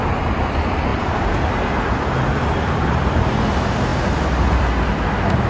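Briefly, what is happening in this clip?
City street traffic noise.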